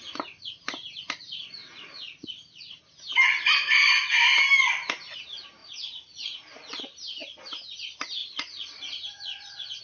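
A rooster crows once, loudly, about three seconds in, over constant rapid high chirping from birds. Sharp clicks of a knife cutting the rind off a breadfruit against a wooden chopping block.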